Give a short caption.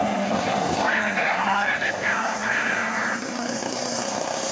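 Diesel pickup engines pulling a sled under full load.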